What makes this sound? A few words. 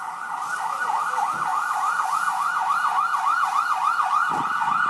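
siren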